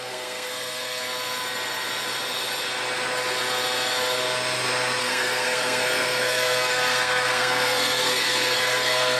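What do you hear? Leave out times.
Milling spindle on a robot arm cutting marble under water coolant spray: a steady whine of several pitched tones over a gritty hiss.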